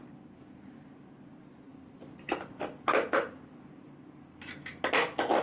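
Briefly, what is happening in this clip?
Batteries being fitted into a plastic toy computer's battery compartment.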